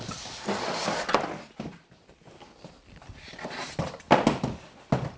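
Large wooden baseboard being shifted into place by hand: a scraping slide, then a few sharp knocks near the end as it bumps against its supports.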